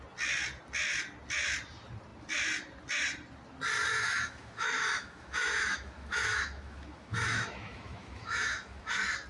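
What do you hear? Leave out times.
Crows cawing over and over in alarm, mobbing an owl that has caught one of their flock.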